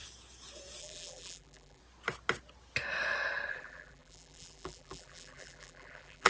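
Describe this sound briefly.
Ink-blending tool rubbing dye ink onto a die-cut cardstock shape, a faint soft scrubbing.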